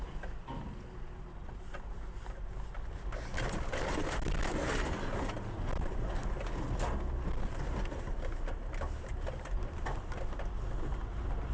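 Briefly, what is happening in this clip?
Suzuki jeep's engine running with a steady low drone as the vehicle crawls along a rough off-road track, heard from inside the cab, with rattles and scattered knocks from the body.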